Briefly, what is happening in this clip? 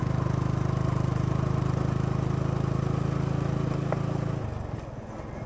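Yamaha XSR 155's single-cylinder engine and exhaust while riding.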